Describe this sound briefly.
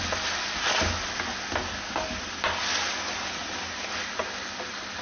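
Tagliatelle and seafood sauce sizzling in a hot metal sauté pan while being stirred with a wooden spoon.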